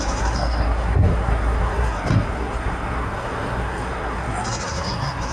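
Mountain-meadow ambience: a steady rushing background with a low rumble, short high, rapidly pulsed chirring trills several times, and two low thumps between a half and two and a half seconds in.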